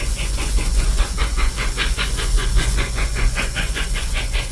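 Model train of ore cars and hoppers rolling along the layout's track: an even, fast clicking of wheels over rail joints, about six clicks a second, over a steady low hum.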